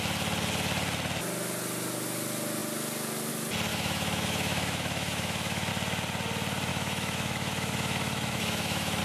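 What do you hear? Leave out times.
Small petrol engine of a Westermann ride-on yard machine running steadily under work. Its pitch and tone change abruptly several times.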